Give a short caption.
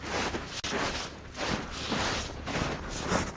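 Footsteps crunching downhill on crusted snow and frozen gravel, steady one after another.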